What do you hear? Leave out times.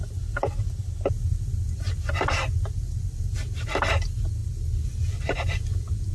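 Cleaver-style kitchen knife cutting cheese on a wooden cutting board.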